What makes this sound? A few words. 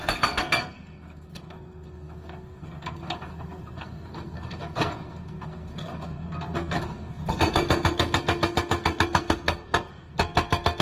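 hydraulic breaker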